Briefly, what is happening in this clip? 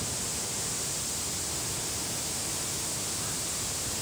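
Steady rushing noise of fast-flowing floodwater.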